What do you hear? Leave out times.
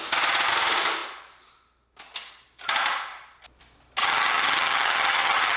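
Air Warriors Ultra Tek Destiny, an air-powered pump-action dart blaster, firing full-auto in rapid bursts of very fast shots.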